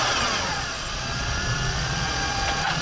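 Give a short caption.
Ryobi 18V cordless drill boring out a broken stud in a Chevy 350's exhaust manifold flange, widening the hole with a larger bit.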